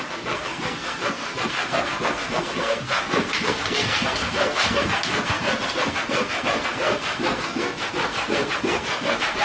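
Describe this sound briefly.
Hand scrubbing a wall with a cleaning pad, a continuous scratchy rubbing in quick back-and-forth strokes as grime is wiped off the wall.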